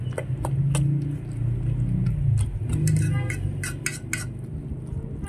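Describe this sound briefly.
A metal utensil stirring a wet, chunky mixture in a stainless steel bowl, with many quick clinks and scrapes against the bowl over a low background hum.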